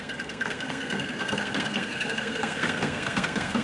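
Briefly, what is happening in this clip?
Model train running on an exhibition layout: a steady high whine with fast, even ticking over a low rumble.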